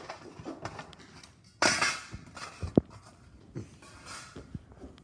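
Drumming on a tabletop: irregular sharp knocks, with a louder crash about one and a half seconds in and a sharp crack about a second after it.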